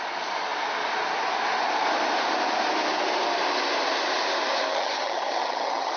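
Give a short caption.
Road traffic on a wet road: lorries and cars going by with a steady hiss of tyres on wet tarmac over engine noise.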